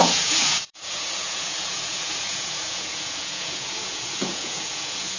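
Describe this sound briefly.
Sliced onions sizzling in hot coconut oil in a nonstick kadai, frying down toward brown, with a wooden spatula scraping and stirring them a few times.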